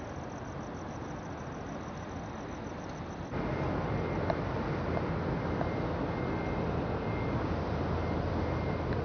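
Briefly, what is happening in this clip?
Outdoor ambience beside a large moored car ferry: a steady rush of noise.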